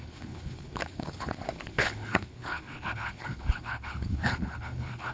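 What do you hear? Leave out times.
Boston Terrier panting hard in quick, rhythmic breaths while gripping a rope toy in a tug-of-war, with scattered knocks.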